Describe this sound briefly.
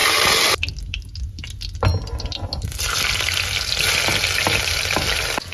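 Food frying and sizzling in a pan, with a utensil stirring and knocking against it. The sizzle comes in sections that switch on and off abruptly, with many sharp clicks of the utensil.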